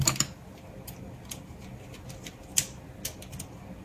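Small plastic clicks and taps of a screw terminal block being handled while sensor wire ends are pushed into it: a short cluster of clicks at the start, a few faint ticks, and one sharper click about two-thirds through.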